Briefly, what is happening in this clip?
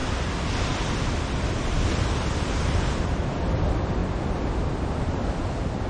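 Ocean surf breaking on a rocky lava shoreline: a steady wash of noise that swells several times as larger waves come in.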